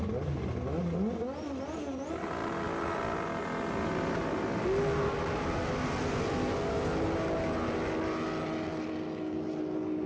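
Two drag racing cars at the start line, engines revving up and down, then launching at full throttle about two and a half seconds in and pulling away down the strip, their sound slowly fading with distance.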